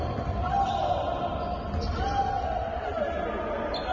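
Live game sound in a basketball gym: a basketball bouncing on the hardwood floor, with voices echoing in the hall.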